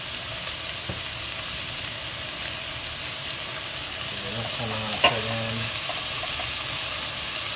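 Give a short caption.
Food frying in a sauté pan, a steady sizzle.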